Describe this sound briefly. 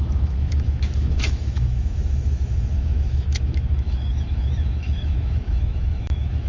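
Boat engine idling with a steady low rumble.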